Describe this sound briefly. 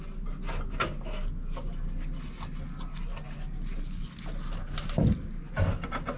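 Gloved hands working the wiring inside a sheet-metal wall heater: scattered clicks, rubs and light metallic taps as wires and push-on terminals are handled.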